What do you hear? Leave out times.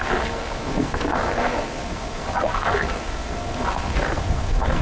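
Kayak paddle strokes in the water: irregular splashes and drips from the blade over a low rumble.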